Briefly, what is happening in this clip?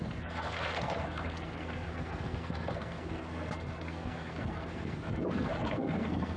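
Small boat's outboard motor running steadily with a low, even hum.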